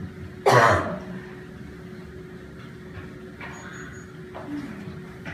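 One short, sharp cough close to the microphone, about a second in, over a steady faint hum.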